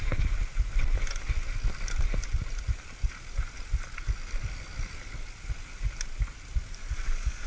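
Mountain bike riding fast down a dirt singletrack, heard from a camera on the rider: irregular low thumps and knocks, several a second, as the bike and camera jolt over trail bumps, over a steady hiss of tyres and rushing air.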